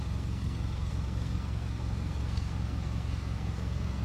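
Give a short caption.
A car engine idling at the kerb.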